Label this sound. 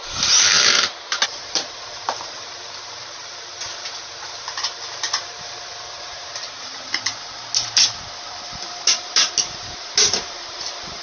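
electric drill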